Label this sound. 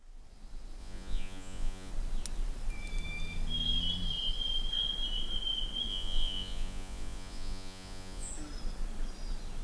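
songbird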